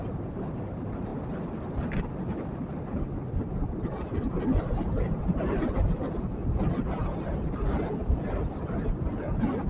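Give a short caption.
Steady wind and road rumble heard from a camera on a moving vehicle, with nearby motorcycle traffic.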